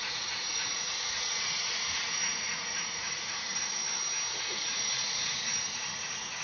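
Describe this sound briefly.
Model train running on a layout: a steady whir of the locomotive and its cars rolling over the rails and through switches, with a steady high-pitched tone throughout.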